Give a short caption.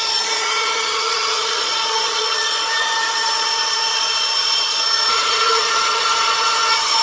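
Ryobi cordless trim router running at full speed with a steady high whine as it routes the edge of a maple mallet handle.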